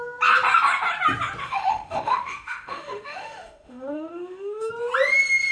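Excited laughter and squealing during rough play with a young child: a burst of laughter about half a second in, then a voice gliding upward into a high, held shriek near the end.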